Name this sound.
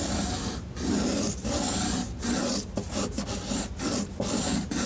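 pen on paper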